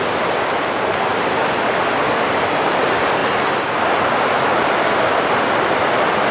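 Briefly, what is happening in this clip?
Steady rushing wind: an even hiss with little rumble, building slightly louder.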